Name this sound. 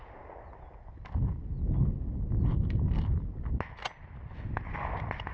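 shotgun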